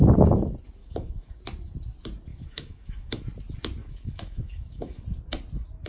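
A brief low rumble, then sharp, evenly spaced clicks about twice a second as a man works dried grain or kernels by hand on a stone floor beside a metal bowl.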